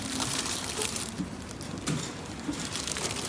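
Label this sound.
plastic bag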